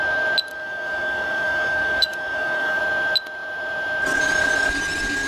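Anycubic i3 Mega 3D printer: a steady fan hum with a high whine, broken by three short touchscreen beeps as menu buttons are pressed to start a print. About four seconds in, the sound turns to a busier, hissier whir of the printer at work.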